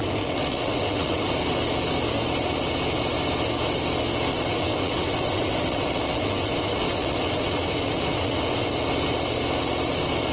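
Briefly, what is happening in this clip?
V8 race engine on an engine dyno, idling steadily with no revving.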